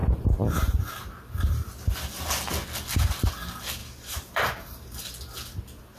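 Kraft packing paper crinkling and rustling as hands dig through it and pull out a small wrapped item, in short irregular bursts with a few sharp clicks of handling.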